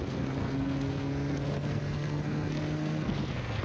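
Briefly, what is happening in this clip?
Engine of a Ferrari Dino replica kit car accelerating through the gears.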